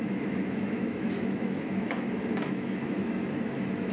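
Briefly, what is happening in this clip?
Gas forge burner running with a steady rushing noise.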